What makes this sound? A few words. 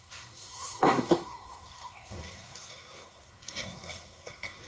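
plate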